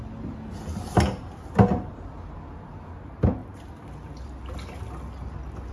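Three knocks as the Thermomix TM6's plastic simmering basket and stainless-steel mixing bowl are handled in a steel sink, then cooking water pouring out of the tipped bowl into the basket to drain the spaghetti.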